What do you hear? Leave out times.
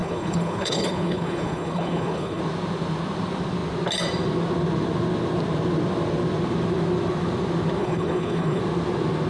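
Crankshaft grinding machine running with a steady hum.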